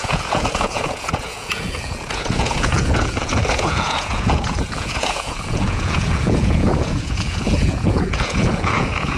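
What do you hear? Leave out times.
Wind buffeting a GoPro's microphone while a Cube Stereo 150 full-suspension mountain bike descends at speed, its tyres rolling and crunching over leaf litter, dirt and rocks, with irregular clicks and rattles from the bike over the rough ground.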